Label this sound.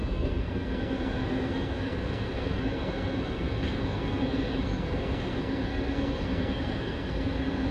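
freight train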